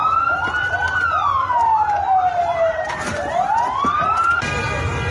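Emergency vehicle sirens: one wailing, slowly rising and falling in pitch, with a second yelping rapidly over it at about three pulses a second, over a crowd. About four and a half seconds in, the sound cuts abruptly to a steady, higher tone.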